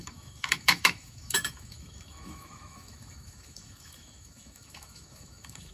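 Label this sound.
chopsticks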